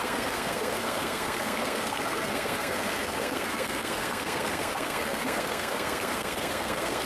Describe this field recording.
Irrigation channels, Flow sound, birds sound, Zoom H2n MS+XY